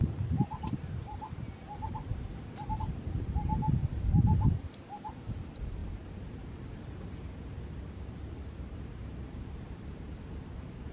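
A bird calling in a run of short double notes, about two a second, stopping about halfway through. Low rumbling underneath is loudest about four seconds in.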